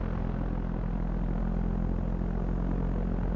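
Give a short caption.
Small propeller aircraft's piston engine droning steadily in flight, heard on board over the rush of wind.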